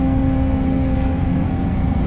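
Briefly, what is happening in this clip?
Scania K270UB bus's five-cylinder diesel engine and driveline heard from inside the passenger saloon while driving.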